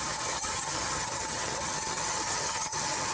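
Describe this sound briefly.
Wood-Mizer LT40 portable band sawmill running.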